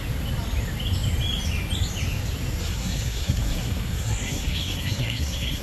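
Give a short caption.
Wild birds singing, with many short chirps and trills from several birds overlapping throughout, over a steady low background rumble.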